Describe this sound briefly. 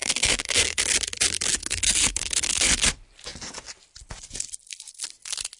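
Velcro hook-and-loop circles being peeled apart close to the microphone.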